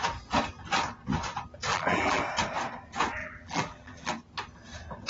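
Screwdriver turning a screw into a kerosene heater's sheet-metal housing: a string of irregular small clicks with some scraping around the middle.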